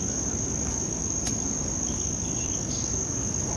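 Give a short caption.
A cricket's faint, steady, high-pitched trill, one unbroken tone, with a few faint clicks.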